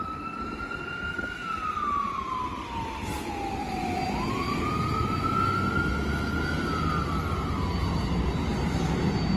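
Fire engine's siren sounding a wail, a single tone that rises quickly and falls slowly about every five seconds, growing fainter as the truck drives away. A steady low traffic rumble runs underneath and gets louder near the end.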